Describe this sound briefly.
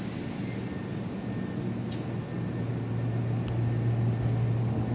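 Hankyu 5300-series electric train at an underground platform.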